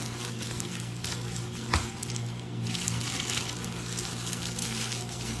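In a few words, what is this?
plastic gloves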